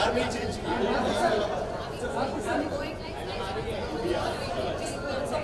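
Several voices talking over one another in a busy chatter.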